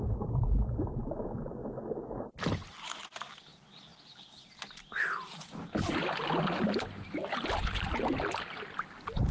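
A flier sunfish strikes a floating jerkbait at the surface with a sudden splash. Water sloshing and a few sharp knocks on the kayak follow as the fish is played and brought to the boat.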